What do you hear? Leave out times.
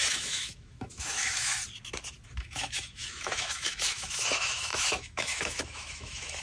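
Sheets and strips of paper being handled close to the microphone: rubbing and sliding against each other and the tabletop, with irregular rustles and small sharp ticks and taps.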